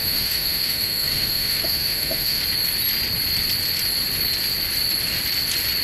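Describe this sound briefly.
Many Japanese wind chimes (fūrin) tinkling faintly and irregularly in the breeze.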